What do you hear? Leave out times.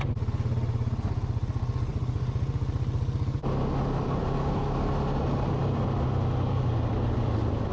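Honda Rancher 420 ATV's single-cylinder engine running as the quad rides along a rough dirt trail, heard from the rider's seat.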